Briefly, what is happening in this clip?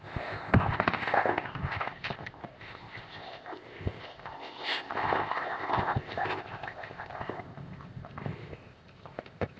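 Water sloshing and splashing around a person wading chest-deep through a weedy pond.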